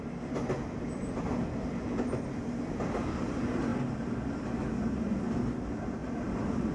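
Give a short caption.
Kanto Railway Kiha 532 diesel railcar running along the line, its engine droning steadily under the clatter of wheels over rail joints.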